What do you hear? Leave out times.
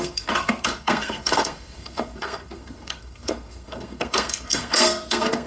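A small hand tool clinking and scraping against the thin sheet-metal cabinet of an air handler, in an irregular run of short knocks and scrapes.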